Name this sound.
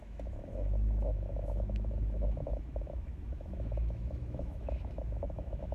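car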